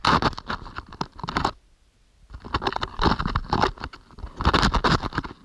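Loud scratching and scraping from the camera being handled and bedded down into loose ice chips, in two long bouts with a short quiet gap between.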